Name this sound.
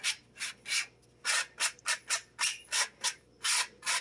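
brush on screen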